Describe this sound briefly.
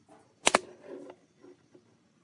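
Pneumatic nail gun firing three nails into pine boards: three sharp snaps.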